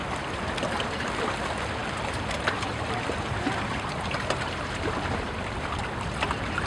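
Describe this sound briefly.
Gentle bay water lapping and trickling at the shoreline in many small, irregular splashes, over a faint low rumble.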